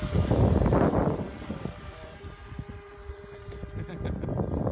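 Small motor of a remote-controlled boat running with a steady whine. Two loud rushes of noise break over it, one about a second in and one near the end.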